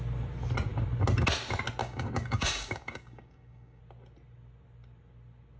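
Center punch marking a dimple on a fork as a starting point for a drill bit: two sharp metallic snaps about a second apart, with lighter clicks of metal on metal around them.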